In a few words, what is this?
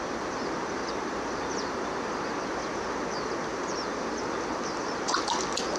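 river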